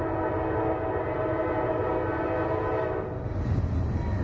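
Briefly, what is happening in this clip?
Norfolk Southern diesel locomotive's air horn sounding two long blasts.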